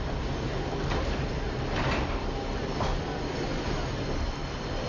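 Ikoma Cable funicular car running on its rails through a tunnel: a steady rumble of the wheels with a few sharp clicks about a second apart.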